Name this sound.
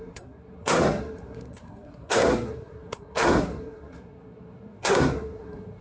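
rifle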